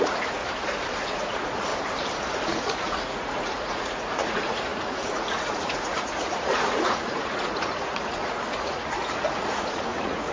Dog Beach, Sheridan Rd, Evanston, IL, USA - under the rocks
recording under the wave-breaking rocks
5 May 2022, 14:10